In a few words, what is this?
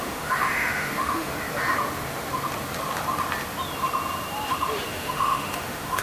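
crow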